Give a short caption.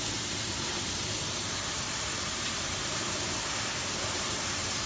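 A pressure washer's water jet spraying the underside of a car with a steady hiss, over the machine's low, steady hum.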